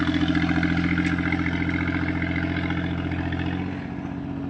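Mahindra 265 DI tractor's three-cylinder diesel engine running steadily at one speed, opened up to full throttle, while pulling a disc harrow through the soil. It grows a little quieter near the end as it moves away.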